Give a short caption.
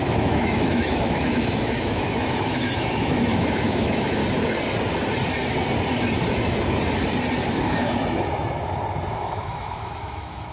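High-speed express train of a WAP-7 electric locomotive and LHB coaches passing close by.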